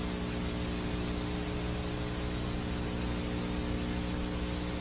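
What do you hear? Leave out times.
Steady VHS tape playback hiss with a low, even hum of several steady tones underneath, from a black stretch of tape with no programme sound.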